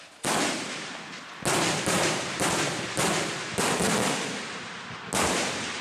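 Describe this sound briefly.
Daytime aerial firework shells bursting overhead.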